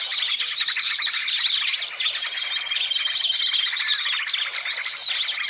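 Bird-lure recording of small songbirds: a dense, noisy chorus of many birds chirping and trilling over each other without pause, with one sustained high trill through the middle.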